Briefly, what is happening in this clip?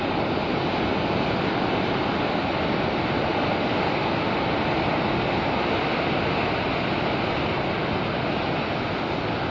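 Pacific surf breaking and washing over rocks in a steady, continuous rush of waves and foam, with a low rumble of wind on the tape-covered microphone.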